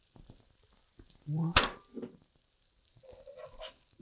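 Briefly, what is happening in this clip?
Hot oil sizzling faintly in a skillet as fried crab cakes are lifted out with a spatula.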